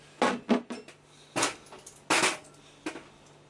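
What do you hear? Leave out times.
Irregular clinks and knocks of glass bottles and glassware being picked up and set down on a bar counter while a gin and tonic is made, over a steady low hum.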